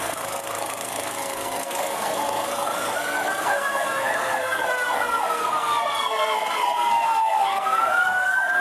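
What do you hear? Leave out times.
Fire truck sirens wailing, several overlapping, each rising and falling in pitch.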